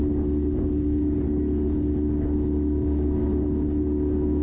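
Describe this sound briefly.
Outboard motor running at a steady cruising speed as the boat travels across the lake, a steady engine drone over a low rush of wind and water.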